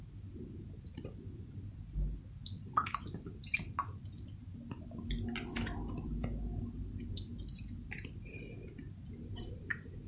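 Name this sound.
slime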